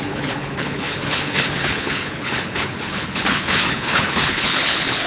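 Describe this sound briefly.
A train running on the rails.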